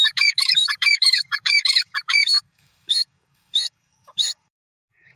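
Grey francolin calling: a fast run of loud, high-pitched notes, about five a second, then three single calls spaced further apart before it stops a little past the middle.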